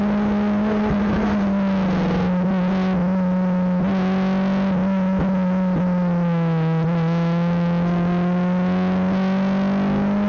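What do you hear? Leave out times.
Honda Accord Type R's 2.2-litre VTEC four-cylinder engine running hard at high revs, heard from inside the cabin on a track lap.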